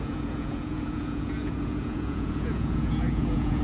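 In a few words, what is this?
truck engine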